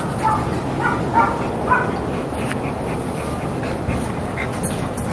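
Puppies whimpering and yipping: short high cries about every half second over the first two seconds, then fading to a few faint ones.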